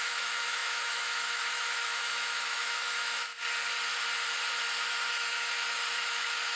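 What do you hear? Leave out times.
Wood lathe running at a steady speed with the workpiece spinning: a steady motor hum with a higher whine over an even hiss.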